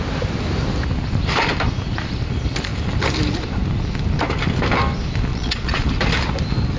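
Wood campfire crackling in a metal fire stand: sharp pops and snaps every second or so over a steady low rush.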